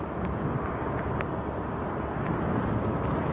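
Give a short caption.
Steady low rumble of a motorcycle being ridden along a road: engine, tyre and wind noise mixed together, with no clear rise or fall.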